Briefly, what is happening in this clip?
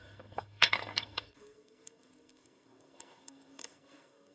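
Small plastic clicks and clatter from handling a plastic inline switch housing as its cover and base are worked apart.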